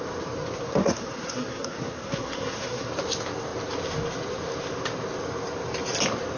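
BRS titanium gas canister stove burning at full output, a steady rushing hiss with a faint hum, and one sharp knock about half a second in.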